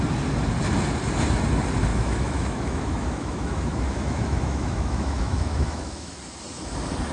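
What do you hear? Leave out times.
Ocean surf surging and churning between rocks on a rocky shore: a steady rushing with a deep rumble.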